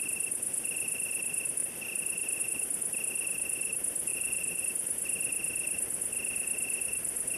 Prés de la Molière, Saint-Jean-du-Gard, France - Quiet Night in the Cevennes National Park - part 1
Quiet night and crickets at Saint Jean du Gard in the Cevennes National Park.
Set Up: Tascam DR100MK3/ Lom Usi Pro mics in ORTF.
Occitanie, France métropolitaine, France